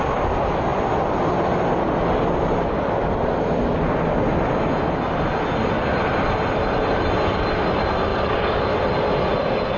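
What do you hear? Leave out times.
Boeing 747-400 on final approach.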